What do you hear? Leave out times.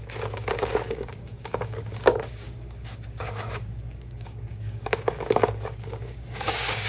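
Dried slabs of Ajax and Tydbol cleaning powder crushed and crumbled by hand in a plastic tub.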